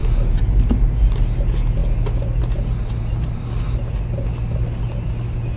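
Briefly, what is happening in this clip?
Trading cards being flipped through and sorted by hand: a quick run of small irregular clicks and soft slides as card edges tap and rub against each other, over a steady low hum.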